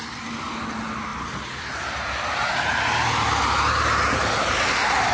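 A road vehicle approaching along the road, its tyre and engine noise growing steadily louder and loudest near the end.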